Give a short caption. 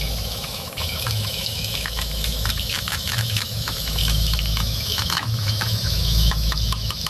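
Plastic toy food being handled and cut apart with a toy knife.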